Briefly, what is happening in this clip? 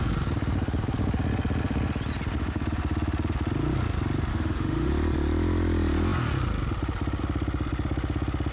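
KTM 350 XC-F single-cylinder four-stroke dirt bike engine running close to the microphone, its revs rising and falling again and again as the throttle is worked over rough trail, with a few sharp knocks from the bike.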